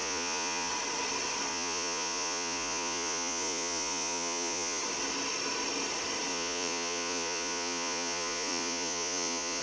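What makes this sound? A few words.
hair dryer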